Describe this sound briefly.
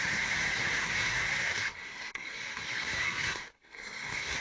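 Electric motor and gears of a radio-controlled Mini car whining in bursts as it is driven, heard close up from the camera mounted on the car.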